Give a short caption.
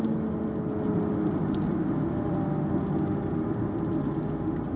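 Inside the cabin of a moving 2007 Hyundai Tucson with its 2.0-litre four-cylinder engine: steady engine drone and tyre rumble on a wet road.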